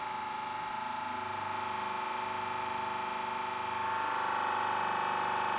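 Hydraulic press running under power as its ram presses down on a 3D-printed PLA cylinder: a steady mechanical whine from the pump, which grows louder about four seconds in as the press takes up load.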